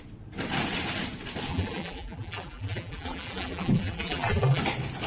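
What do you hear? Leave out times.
Cooking oil heating in a nonstick frying pan on a gas stove, crackling and spitting irregularly as it comes up to frying temperature.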